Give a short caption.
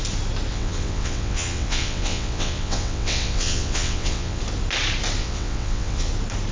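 Sharp slaps of hands and forearms meeting in a two-person Wing Chun partner drill, coming in quick, irregular runs.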